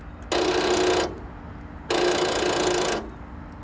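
Troy-Bilt riding mower's electric starter keyed twice on a nearly dead battery: two short buzzing bursts, the second a little longer, as it tries to turn over without the engine catching.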